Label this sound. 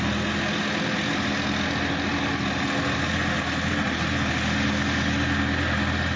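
tractor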